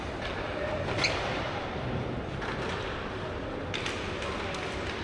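Steady background noise with faint voices in it and a few sharp taps or knocks, the loudest about a second in and another about three and a half seconds in.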